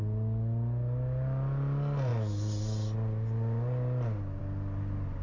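2022 GR86/BRZ 2.4-litre flat-four running through a Borla exhaust with a front muffler, heard from the cabin with the windows down while accelerating through the gears. The engine note climbs, falls at an upshift about two seconds in, then climbs again and falls at a second upshift about four seconds in.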